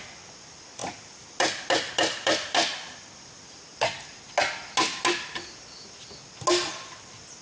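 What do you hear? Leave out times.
A hatchet striking bamboo poles: bursts of quick, sharp knocks with short pauses between them, some knocks ringing hollow.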